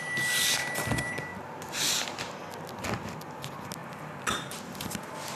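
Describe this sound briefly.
Kitchen handling noises at a counter.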